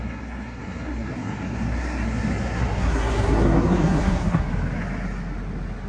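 A vehicle passing by, its noise swelling to a peak about three and a half seconds in and then fading away.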